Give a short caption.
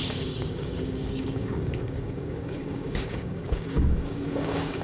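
Nylon rustling and swishing as a Therm-a-Rest sleeping pad and its stuff sack are handled and the pad is laid out on a camp cot, in many short bursts.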